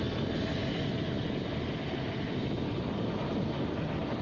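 Steady low rumble of an idling big-rig diesel engine close by.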